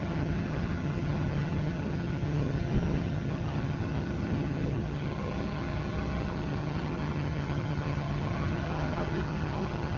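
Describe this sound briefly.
Indistinct talking, too low to make out words, over a steady low background rumble.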